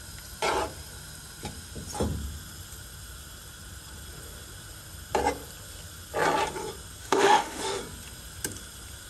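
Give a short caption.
Chunks of sheep meat cooking in their own fat in a pot, a steady sizzle and bubbling.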